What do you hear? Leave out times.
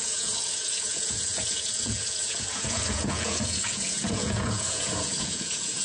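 Tap water running into a plastic basin while a raw whole chicken is rubbed and rinsed by hand, with splashing.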